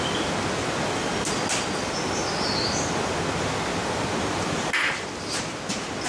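A spanner on the metal lathe's stand as its levelling is adjusted: two light metallic clicks, then one sharp clink about five seconds in, over a steady hiss.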